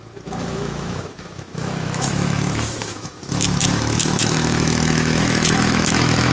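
Low, steady machine hum that gets louder about halfway through, with a few faint clicks near the end.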